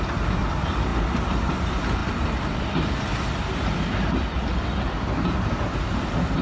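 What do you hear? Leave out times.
Steam-hauled passenger train moving slowly behind the O2 class 0-4-4T tank engine.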